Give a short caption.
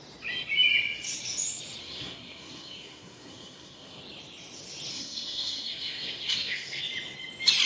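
Several birds calling and singing at once, overlapping high chirps and trills.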